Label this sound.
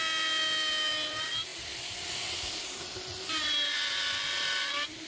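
router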